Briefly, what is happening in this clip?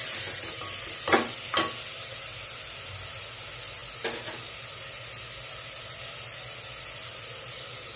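Mutton pieces frying in hot oil in an open aluminium pressure cooker, searing until the meat turns from red to white: a steady sizzle.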